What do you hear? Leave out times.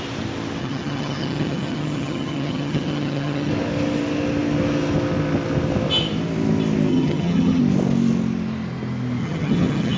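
Road traffic and motorcycles running alongside a passenger train as it pulls away, with engine notes rising and falling as vehicles pass.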